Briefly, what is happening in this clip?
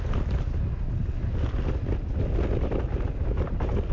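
Wind buffeting the microphone of a camera on a mountain bike riding fast downhill, a steady heavy rumble, with the tyres rolling over dirt and leaves and scattered clicks and rattles from the bike.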